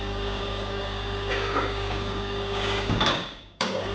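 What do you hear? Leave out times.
Electric overhead hoist motor running with a steady hum as it lowers a hanging engine block.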